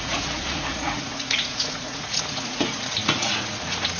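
Corn and shrimp fritters deep-frying in hot oil in a wok: a steady sizzle with scattered crackles, and clicks and scrapes of a metal spatula turning the fritters over.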